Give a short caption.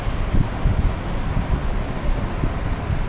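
Wind buffeting the microphone: a loud, uneven low rumble with no steady pitch.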